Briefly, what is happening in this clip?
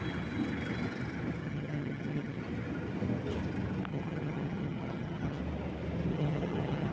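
Hauled, unpowered KRL electric commuter train cars rolling past close by, a steady rumble of wheels on the rails.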